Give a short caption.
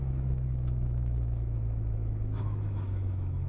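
Car engine and road noise heard from inside the cabin through a dash cam, a loud steady low drone.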